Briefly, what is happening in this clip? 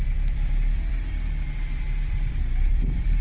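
Diesel buses idling close by.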